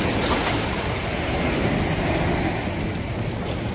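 Steady rush of wind and surf, with wind buffeting the microphone.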